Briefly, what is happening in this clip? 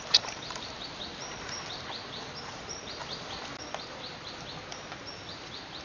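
Forest ambience over a steady hiss: short high bird chirps repeat throughout.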